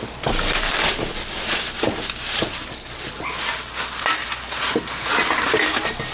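Rustling and scattered small clicks and knocks as replacement grill parts and their plastic packaging are handled, with one sharp knock about three and a half seconds in.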